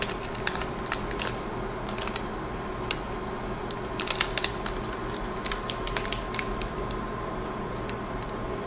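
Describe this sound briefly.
Hands handling cardboard and plastic SSD packaging: irregular clicks, taps and crinkling in several bursts.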